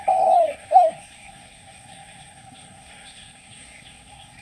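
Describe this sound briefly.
Spotted dove cooing: five phrases of a few low notes each.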